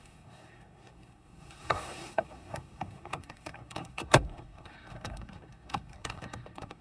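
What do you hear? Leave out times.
Plastic trim clips on a Holden VE Commodore's centre console popping loose as the trim panel is prised off: scattered sharp clicks and snaps among handling rustle.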